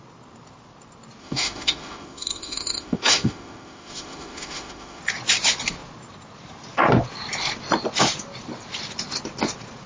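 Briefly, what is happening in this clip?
Small handling sounds on a wooden workbench: scattered light taps, clicks and cloth rubbing as small brass and glass parts are wiped with a rag.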